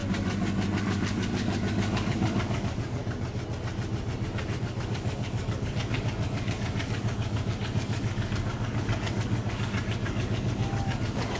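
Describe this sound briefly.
ALCO diesel locomotive engine working hard at the head of a passenger train, pulling away from a station with a steady deep drone, heard from a coach doorway along with the train running on the rails.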